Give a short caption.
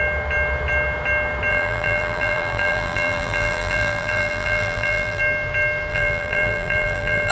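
An approaching GP7 diesel locomotive sounds its multi-note air horn in four blasts, long, long, short, long: the standard grade-crossing signal.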